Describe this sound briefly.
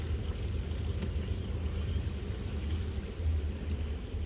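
Sea Ray Sundancer's MerCruiser 7.4 inboard V8 running at slow cruising speed, a steady low rumble, with water washing and trickling along the hull.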